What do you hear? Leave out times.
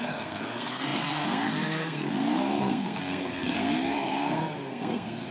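Off-road 4x4's engine revved hard again and again, its pitch rising and falling repeatedly, as the vehicle fights its way through deep mud.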